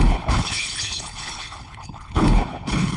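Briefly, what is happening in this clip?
Pistol shots with glass shattering and clattering after them.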